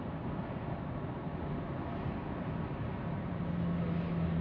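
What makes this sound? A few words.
car interior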